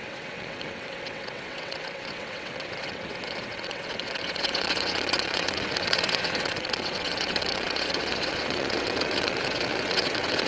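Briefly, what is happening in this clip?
Buell 1125R's V-twin engine running at road speed, mixed with steady wind rush on the bike-mounted camera.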